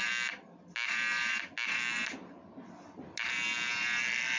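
Electromagnetic (vibrator-type) hair clipper buzzing with its blades off and housing open, being test-run after its internal moving piece was adjusted to cure an abnormal noise. The steady buzz cuts out three times and restarts.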